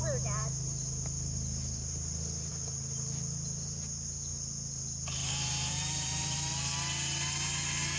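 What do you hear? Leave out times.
Steady high insect trill over a low steady hum.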